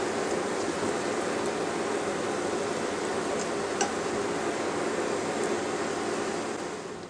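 Ripe plantain slices sizzling steadily in melted margarine in a stainless steel saucepan, with a faint pop about three and a half seconds in. The sizzle fades away near the end.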